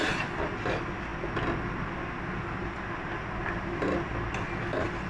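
Wooden spatula knocking and scraping against a stainless-steel pot while stirring sugar and water into syrup: a few light taps at uneven intervals, the loudest right at the start.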